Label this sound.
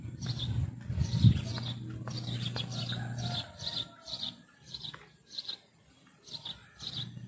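bird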